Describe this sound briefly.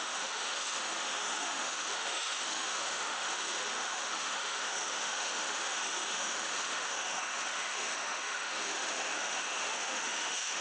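TIG welding arc on aluminum, run DC electrode positive from a Miller Dynasty 200 DX, a steady hiss broken by a few sharp pops. It is a very hot arc on a balled tungsten.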